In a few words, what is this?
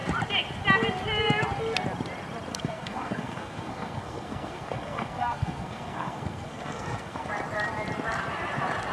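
horse hooves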